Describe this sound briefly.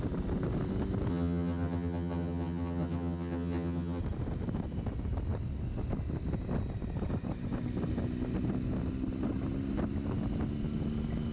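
Motorcycle engine running under way, heard from on board, with heavy wind buffeting on the microphone.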